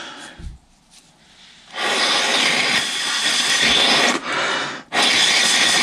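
A person blowing hard by mouth through a clear plastic tube pushed into a drilled hole in asphalt, clearing out drilling dust before a resin-set anchor goes in. Two long breathy blows, the first about one and a half seconds in and the second, shorter one about four and a half seconds in.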